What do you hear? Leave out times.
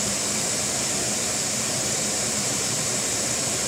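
Vacuum cleaner running steadily, its suction driving a Lego vacuum engine at a slow idle.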